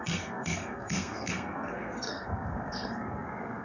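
Four quick clinks of a glass lid knocking against a steel cooking pot, in the first second and a half, each ringing briefly.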